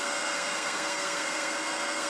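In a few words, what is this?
router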